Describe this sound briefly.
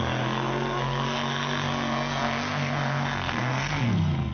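Small lifted pickup mud truck's engine revving hard, its pitch rising and falling over and over as it drives through the mud.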